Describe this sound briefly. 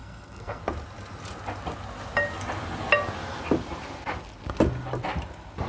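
A ladle scraping and knocking against an aluminium cooking pot as chicken and potato curry is served into a ceramic bowl: a string of short clinks, some ringing briefly.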